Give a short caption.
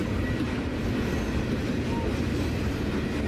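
Freight train of covered hoppers, tank cars and boxcars rolling past close by, its cars and wheels on the rails making a loud, steady low rumble.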